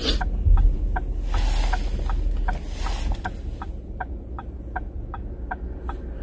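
Dog panting fast and steadily, about four to five short breaths a second, over the low road rumble inside a moving car.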